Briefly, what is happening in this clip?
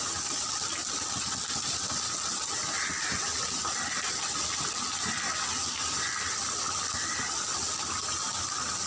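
Potato rings deep-frying in hot oil in a frying pan: a steady sizzle and hiss of bubbling oil, with a few light taps as a silicone spatula turns the rings.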